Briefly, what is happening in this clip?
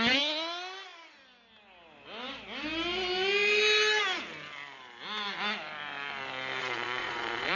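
Tamiya TGS radio-controlled car's small nitro engine revving up and easing off again and again as the car is driven about, its high-pitched note rising and falling.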